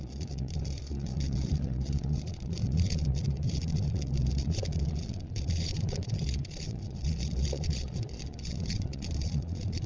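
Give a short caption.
Road vehicle driving down a winding mountain road: a steady low rumble of engine and tyres with a constant hiss over it.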